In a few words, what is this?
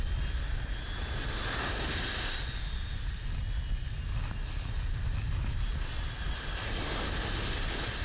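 sea waves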